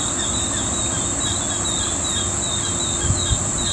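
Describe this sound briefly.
Killdeer giving long, rapid trills of repeated notes that start a little higher and fall slightly in pitch, in three bouts, over a steady high drone of insects.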